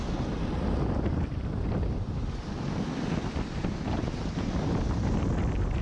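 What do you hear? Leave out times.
Wind rushing over the microphone with a snow tube sliding and rasping over groomed snow on a ride down a tubing lane.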